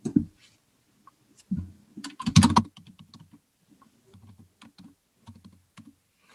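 Computer keyboard keystrokes while a search is typed, a quick run of louder taps about two seconds in, then sparse faint clicks.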